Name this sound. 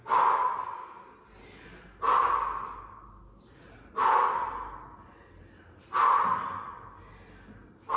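breathing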